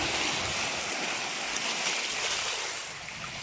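Steady rushing noise of waves and wind on the microphone, easing slightly about two and a half seconds in.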